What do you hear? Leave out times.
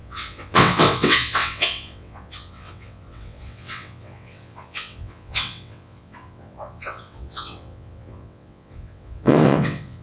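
Someone eating rice by hand from a stainless steel plate: fingers scraping and gathering rice on the metal, with chewing and mouth clicks throughout.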